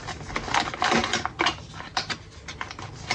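Paper and cardboard crinkling and clicking as a drip-bag coffee paper filter is handled and slid out of its box: irregular crisp ticks, the loudest about a second in.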